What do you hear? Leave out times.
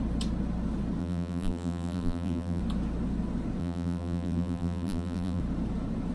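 Crab leg shells cracking and snapping as they are pulled apart by hand, heard as scattered sharp clicks.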